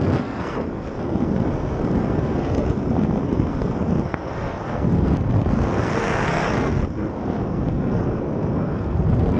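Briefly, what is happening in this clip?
Wind buffeting the microphone of an arm-held action camera during a tandem parachute descent under an open canopy.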